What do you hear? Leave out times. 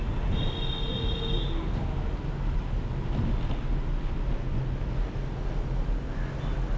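Busy street traffic heard from a moving vehicle: a steady rumble of engines and tyres, with short vehicle horn beeps now and then.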